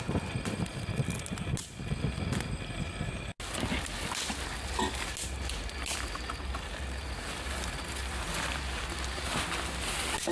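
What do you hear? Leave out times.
A small fire of dry grass and twigs crackling, with scattered sharp snaps. After an abrupt cut, more irregular sharp clicks and snaps come from handling a knife and dry sticks.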